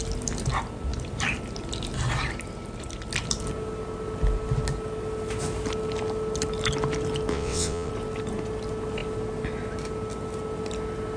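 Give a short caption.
A wooden spoon knocks and scrapes as pasta is mixed with pesto.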